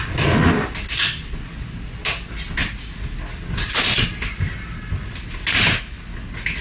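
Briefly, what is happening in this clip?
A cardboard box and its packaging being opened by hand: irregular rustling, scraping and knocking, in short bursts.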